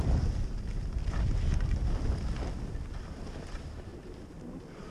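Wind buffeting the microphone of a camera carried by a skier going downhill: a heavy, steady low rumble that eases off near the end.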